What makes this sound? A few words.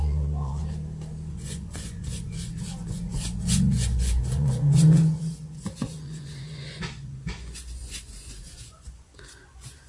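paintbrush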